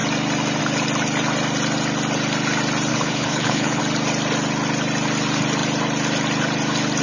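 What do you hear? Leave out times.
Honda WB30X water pump's engine running steadily at constant speed.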